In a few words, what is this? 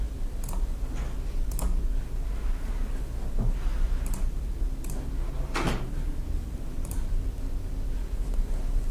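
computer mouse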